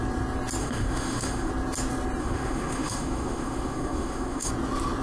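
Irregular, sharp clicks of a computer mouse, about eight in a few seconds, over a steady low hum of the computer and room.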